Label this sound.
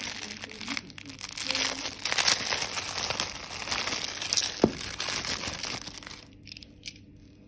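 plastic bag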